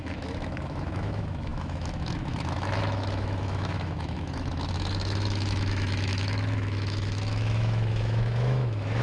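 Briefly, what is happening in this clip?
Formula offroad buggy engine revving hard and unevenly, its pitch swinging up and down as the throttle is worked.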